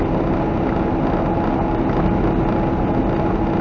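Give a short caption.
Inside a truck's cab at highway speed: steady engine drone and road noise with a constant low hum.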